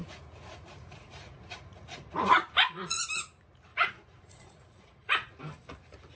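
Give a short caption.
Samoyed barking excitedly in short sharp barks.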